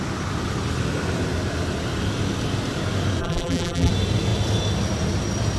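A steady low rumble with a hiss over it, with no distinct events.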